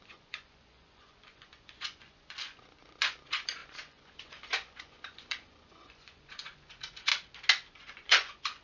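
Hard plastic clicks and clacks from a Power Rangers Lost Galaxy Megazord toy piece, the blue ape Galactabeast, being twisted and folded by hand. The clicks are irregular, sparse at first and quickening from about two seconds in, with the sharpest snaps near the end.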